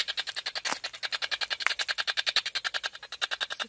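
Spirit box (radio-sweep ghost box) scanning through radio frequencies: fast, even choppy static bursts, roughly ten a second, with a few sharper clicks.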